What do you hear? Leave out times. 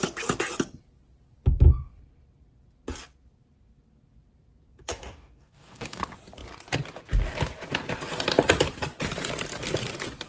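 A metal spoon beating eggs and sugar in a stainless steel mixing bowl: fast clicking and scraping against the metal, in several stretches broken by sudden silences.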